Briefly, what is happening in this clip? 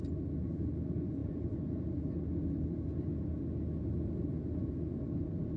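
Steady, loud, deep cabin roar of a jet airliner in flight, the engines and rushing air heard from a window seat.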